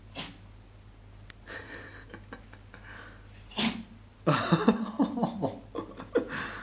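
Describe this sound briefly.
Dachshund sneezing at bath bubbles in its nose.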